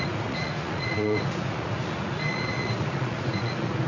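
A multimeter's continuity beeper, chirping in short, irregular, high-pitched beeps, a few held slightly longer, as the test probes make and break contact on a rice cooker's thermal fuse leads during a continuity check.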